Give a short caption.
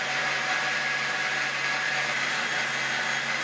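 Electric stand mixer's motor running steadily with its beater turning in the bowl, the hum changing in pitch and tone abruptly several times.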